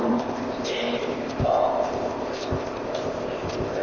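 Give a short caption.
Indistinct talking of a group of people in a large, echoing sports hall, with a few faint knocks in between.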